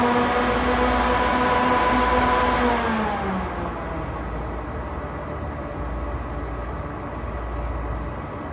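Goldshell CK-Lite crypto miner's cooling fans running at full start-up speed with a steady whine, then spinning down about three seconds in to a quieter steady whir as they settle after power-up.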